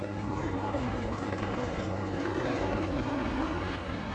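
Jet engines of a US military C-17 transport climbing away after takeoff: a steady, loud jet noise that swells a little around the middle.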